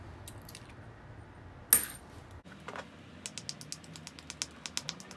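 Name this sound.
flintknapping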